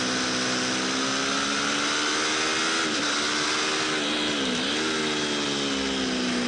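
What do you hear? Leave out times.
Aprilia RSV4 Factory V4 engine running under way on track, its pitch slowly rising and falling.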